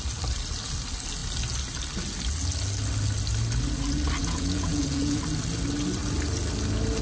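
Flour-coated freshwater prawns sizzling as they shallow-fry in hot oil in a pan, a steady frying hiss. About two seconds in, a low steady hum joins it.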